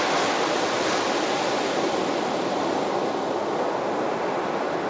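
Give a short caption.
Small waves breaking and washing up a sandy beach. The surf rises and falls in long, slow swells.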